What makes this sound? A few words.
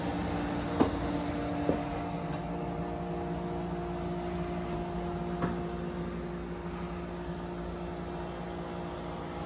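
machine hum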